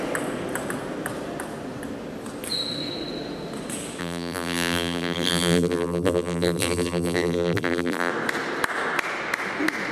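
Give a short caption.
Table tennis ball clicking off bats and the table in a rally, echoing in a large hall.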